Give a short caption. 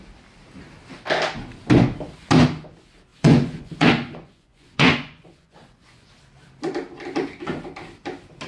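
Repeated knocks and thumps of wooden bed-frame panels being handled and knocked into place during assembly. They come in irregular clusters separated by short pauses.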